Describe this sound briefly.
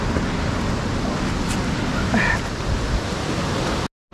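Steady rush of creek water tumbling over boulders and a small waterfall.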